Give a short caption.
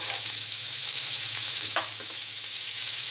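Cut cluster beans stir-frying in hot oil in a nonstick pan.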